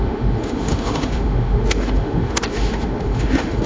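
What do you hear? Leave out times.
Hands working with tools and parts: scattered clicks and light handling noise.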